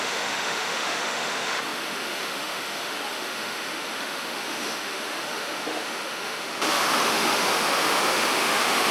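Steady rushing of water falling behind the ice of a frozen waterfall. It shifts in level at cuts about one and a half and six and a half seconds in, and is louder after the second cut.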